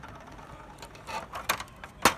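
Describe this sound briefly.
Handling clatter of a printed circuit board, the laser printer's power board, knocking against the printer's plastic chassis and in the hands.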